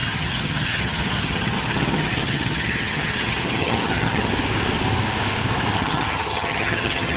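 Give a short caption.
A large twin-turbine military transport helicopter lifts off, banks and flies away low. Its rotor and turbine make steady, loud noise.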